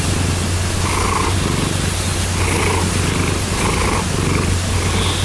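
Domestic cat purring faintly and steadily, with soft swells that repeat about once a second.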